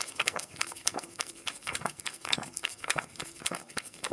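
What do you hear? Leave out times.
A cat lapping water from the rim of a fountain basin.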